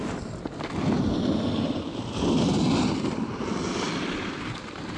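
Skis sliding and scraping over groomed snow on a downhill run: a steady rushing hiss that swells louder about two and a half seconds in.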